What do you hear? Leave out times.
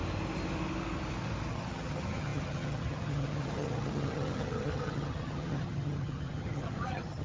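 Audi RS6 C7's twin-turbo V8 through a Milltek straight-pipe exhaust, very loud, revving and accelerating hard several times. The pitch sweeps up and falls back again and again.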